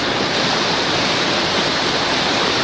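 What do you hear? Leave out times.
Whitewater river rapids rushing steadily: a continuous, even wash of churning water that does not let up.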